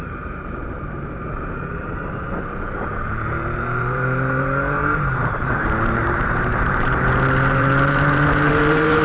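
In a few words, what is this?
motorcycle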